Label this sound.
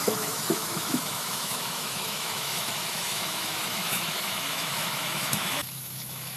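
frying oil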